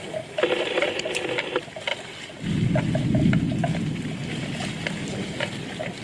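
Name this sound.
water buffalo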